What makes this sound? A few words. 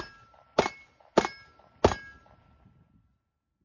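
pistol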